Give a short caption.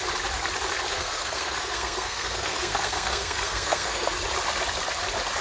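Mountain stream flowing steadily: an even, continuous rush and trickle of running water.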